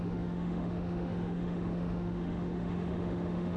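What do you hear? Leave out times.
Zenith STOL light aircraft's engine and propeller going to full power for takeoff.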